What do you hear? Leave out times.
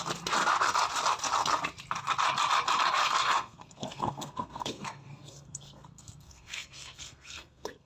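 A whole murrel (snakehead) fish rubbed hard back and forth against a rough floor, a rasping scrape in quick strokes, scouring the slime off its skin. It comes in several bouts.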